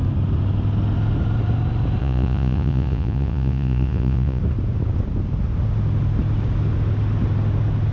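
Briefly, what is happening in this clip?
Car being driven: steady low engine and road rumble.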